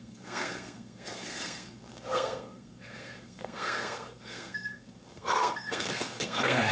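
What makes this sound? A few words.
breathing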